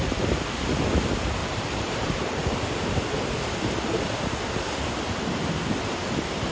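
Large waterfall pouring into a rocky gorge pool: a steady, heavy rush of falling and churning white water.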